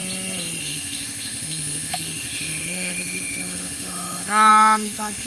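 Birds chirping and calling over a steady high insect drone, with a louder, harmonically rich call about four and a half seconds in.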